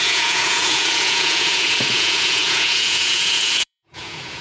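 Water hitting hot oil and fried onion-garlic masala in a pot, setting off a loud, steady sizzle. Near the end it cuts off abruptly, and a quieter sizzle carries on.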